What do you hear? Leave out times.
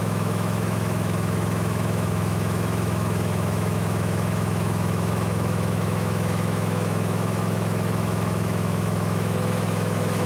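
Cub Cadet ZT1 zero-turn mower engine running steadily as the mower is driven up onto a trailer.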